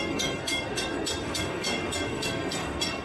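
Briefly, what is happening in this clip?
Freight train of covered hopper cars rolling past: steel wheels rumble and clack over the rail joints. Over it, a grade-crossing bell rings steadily and rapidly.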